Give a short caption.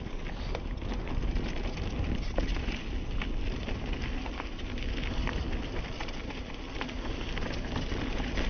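Mountain bike rolling fast down a dirt singletrail: steady tyre and riding noise with a constant low rumble, and frequent small clicks and rattles from the bike over the rough ground.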